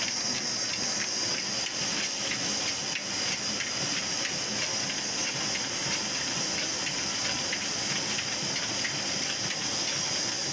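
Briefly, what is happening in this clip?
Old diesel engine running steadily, driving flat belts over spinning pulleys to a vertical band saw, with a loud constant high hiss over the machinery.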